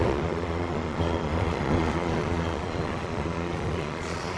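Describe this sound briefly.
London Underground 1973 Stock tube train running into a station platform and braking to a stop.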